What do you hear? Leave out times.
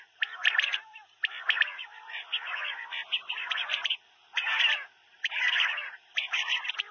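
Common quail (Coturnix coturnix) calling.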